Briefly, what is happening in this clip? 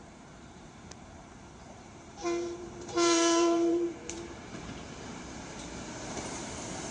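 Long Island Rail Road commuter train sounding its horn.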